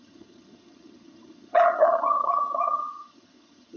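A dog barking: a quick run of about four barks about two seconds in, lasting just over a second, with one more short bark at the very end.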